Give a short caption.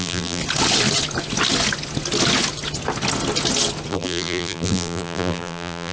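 Water splashing in a stainless steel sink as a glass bottle is washed by hand with a cloth.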